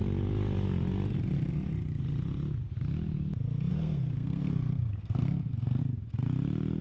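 Dirt bike engine revving up and down over and over, about once a second, as the throttle is worked on and off to climb a rooty trail. The throttle is chopped briefly a few times, around two and a half, five and six seconds in.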